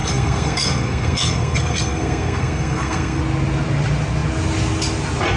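Steady hum of workshop machinery with a few short metallic clinks and one louder knock about five seconds in.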